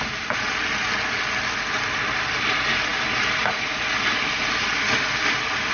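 Meat and vegetables sizzling in a frying pan in bubbling sauce as they are stirred, with two short clicks about half a second and nearly three and a half seconds in.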